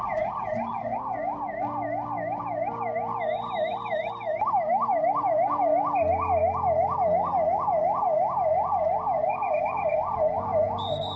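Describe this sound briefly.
Ambulance siren.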